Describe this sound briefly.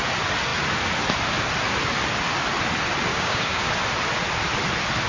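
Steady outdoor rushing hiss, like wind in the trees or distant running water, with a few faint scattered clicks.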